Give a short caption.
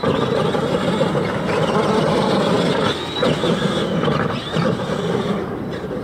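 Electric RC monster trucks of the Clod Buster type racing on a dirt track: a whining motor and gear drive that rises briefly with each burst of throttle, tyres churning loose dirt, and a few knocks from the trucks hitting ramps and obstacles.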